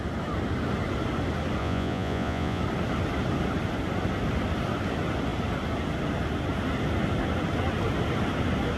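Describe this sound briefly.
Steady rushing roar of a big river rapid, whitewater pouring over a large breaking standing wave.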